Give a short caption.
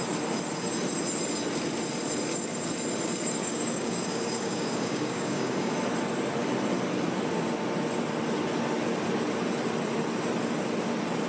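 Salt production line machinery running: a loud, steady industrial din with a constant low hum.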